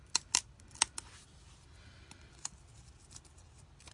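Fingertips and nails picking at a self-adhesive stamp on a glossy yearbook page, trying to lift it off: four sharp clicks in the first second or so and one more past the middle, with faint paper rustling between.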